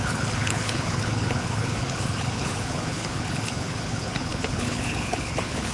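Steady low rumble of roadside outdoor ambience, with faint scattered clicks and taps.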